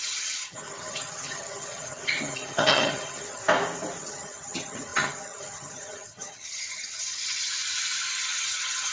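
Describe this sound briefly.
Kitchen tap running steadily into a stainless steel sink as dishes are rinsed under the stream, with scattered knocks and clinks of the dishes.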